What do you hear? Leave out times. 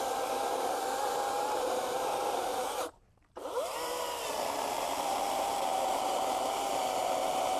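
EGO 56V brushless 16-inch battery chainsaw cutting through a log: a steady, high electric-motor whine with the chain rasping through the wood.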